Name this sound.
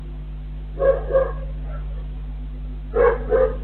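dog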